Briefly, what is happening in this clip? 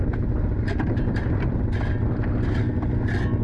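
Snowmobile engine idling steadily, with irregular sharp knocks and clatter from an ice-fishing shelter being packed up on the ice.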